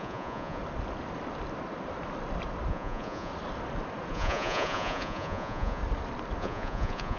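A fast river rushing steadily, with wind buffeting the microphone. About halfway through comes a brief, louder rush of noise lasting under a second.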